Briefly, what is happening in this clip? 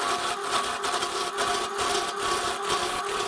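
BURT wood lathe running while a gouge cuts into a spinning wooden blank: a steady hissing, scraping cut over the motor's even whine, with rapid ticking from the tool edge on the wood.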